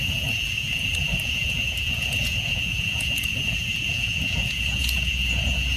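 Steady, high-pitched chorus of night insects over the low rumble and a few faint crackles of a burning bonfire.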